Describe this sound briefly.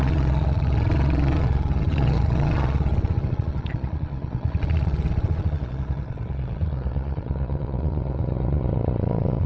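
Motorcycle engine labouring at low speed up a rough, steep off-road track, with occasional knocks and rattles from the bike over the bumps.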